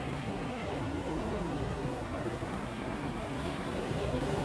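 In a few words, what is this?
ocean surf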